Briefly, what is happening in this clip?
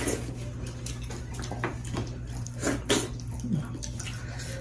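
Close-up wet eating sounds.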